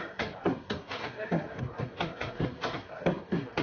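Rapid, repeated sharp knocks of a tool breaking up a kitchen floor, about three to four blows a second, with voices talking underneath.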